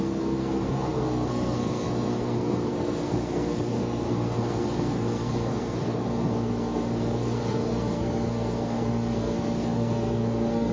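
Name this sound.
motorboat engine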